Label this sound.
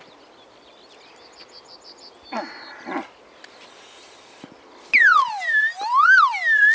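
wailing tone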